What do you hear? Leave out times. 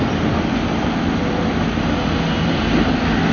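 Tracked excavators and articulated dump trucks working together, their diesel engines running steadily.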